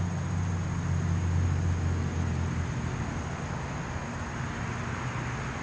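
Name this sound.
engine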